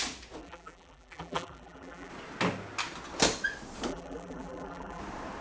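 A sliding balcony window being pushed open, a loud hissing slide followed by several sharp clicks and knocks of the frame. After that a steady hum of outdoor city noise comes in through the open window.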